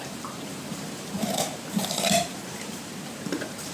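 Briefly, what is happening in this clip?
Dog crunching on a raw carrot: irregular sharp crunches.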